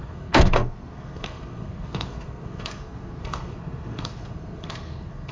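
A single heavy thump just under a second in, then footsteps at an even walking pace on a hard floor, about seven steps, one every two-thirds of a second.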